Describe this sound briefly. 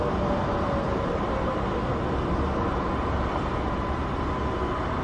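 Continuous traffic noise from a distant busy motorway: a steady rush of tyres and engines.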